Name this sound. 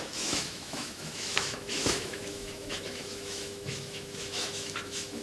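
rustling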